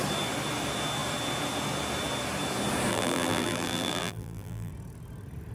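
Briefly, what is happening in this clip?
Wall-mounted high-speed hand dryer switched on by a hand held beneath it: its motor spins up in a quickly rising whine that settles to one high steady pitch over a loud rush of air.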